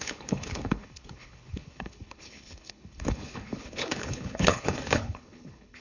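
Stiff zipper of a soft nylon cooler bag being dragged open in jerky pulls, with the bag's fabric rustling and a hand rummaging inside. The noise comes in two spells, the second louder, from about three seconds in.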